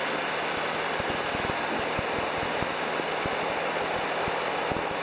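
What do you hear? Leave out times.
Piper PA-12 Super Cruiser's engine and propeller at full takeoff power, heard inside the cockpit as a steady, loud, even rushing noise.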